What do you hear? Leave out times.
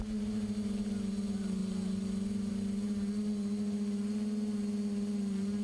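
A hovering drone's electric motors and propellers hum steadily, picked up by the drone's own camera. The pitch wavers slightly and dips now and then as the drone holds position.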